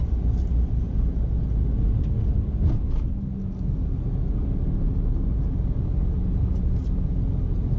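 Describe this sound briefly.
Car driving: a steady low rumble of engine and road noise, with a low engine hum that comes and goes.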